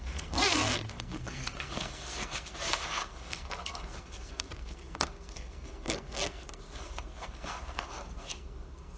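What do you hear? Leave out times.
Hands handling a padded nylon camera bag: fabric rubbing and scraping, with short zipper-like rasps scattered through.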